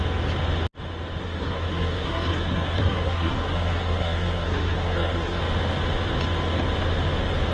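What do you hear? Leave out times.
Kayak's electric motor running steadily under way: an even hum with a faint steady whine.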